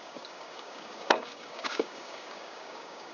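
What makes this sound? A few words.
rowboat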